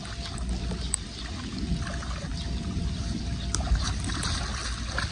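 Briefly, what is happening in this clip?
Shallow floodwater sloshing and trickling around hands that are clearing debris from a clogged street storm drain, with scattered small splashes and clicks.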